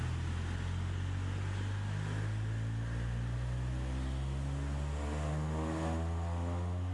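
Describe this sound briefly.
Toyota GR Yaris's turbocharged 1.6-litre three-cylinder engine on a rolling-road dyno run, heard through a Mongoose GPF-replacement exhaust with ceramic tailpipes.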